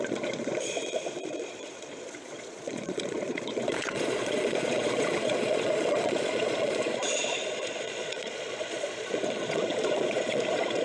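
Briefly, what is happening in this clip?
Scuba diver's breathing heard underwater.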